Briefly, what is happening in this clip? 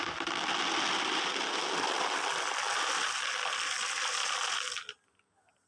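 Raw shelled peanuts poured from one plastic bowl into another: a dense, steady rattle of many nuts hitting plastic.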